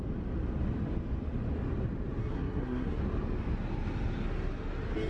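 Road noise inside a moving car's cabin: a steady low rumble of engine and tyres at highway speed. Near the end a steady pitched tone is held for about two seconds over the rumble.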